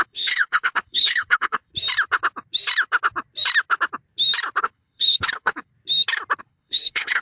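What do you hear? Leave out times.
Grey francolin (teetar) calling.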